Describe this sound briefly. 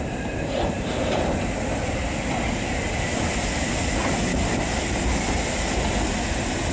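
BR Standard Class 4MT 2-6-0 steam locomotive running light, tender first, rumbling and clattering over the rails and growing louder as it approaches.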